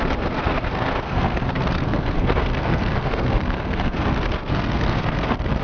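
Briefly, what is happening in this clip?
Heavy wind noise on the microphone of a motorcycle at road speed, with the Triumph Street Triple's three-cylinder engine running faintly underneath.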